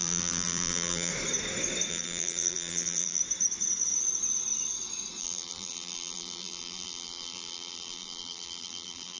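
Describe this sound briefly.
A Newag Impuls multiple unit running past the platform. Its wheels rumble on the rails louder and louder as it draws near.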